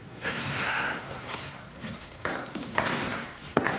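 Metal shackle chains rattling, with a few sharp separate clinks.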